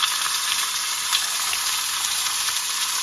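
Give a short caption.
Sausages sizzling in a frying pan on a portable gas camping stove.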